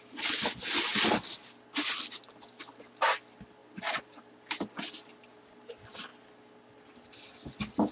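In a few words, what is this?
plastic bag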